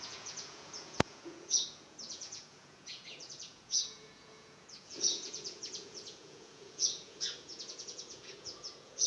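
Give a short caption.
House sparrow chirping.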